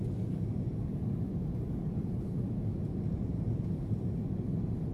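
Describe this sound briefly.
Steady low rumble of a jet airliner's cabin on approach to landing: engine and airflow noise heard from inside, holding an even level throughout.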